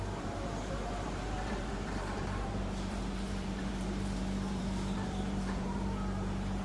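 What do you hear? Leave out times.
Cabin noise of a Sentosa Express monorail car running between stations: a steady rumble and hum.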